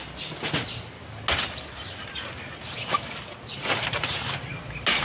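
Machete chopping through the stalk of a banana bunch: two sharp chops about three and a half seconds apart, the second the loudest, with a few fainter knocks between.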